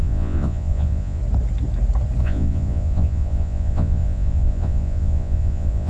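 An Apple Pencil tip tapping and dragging on an iPad Pro's glass screen: several light, sharp taps, roughly one a second, over a low steady hum.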